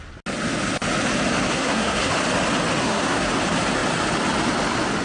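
Steady rush of falling water from a waterfall. It starts abruptly about half a second in and holds even.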